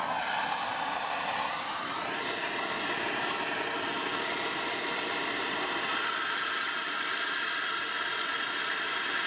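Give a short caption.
Hose-fed propane soldering torch burning with a steady hiss as it heats a copper pipe fitting for soldering.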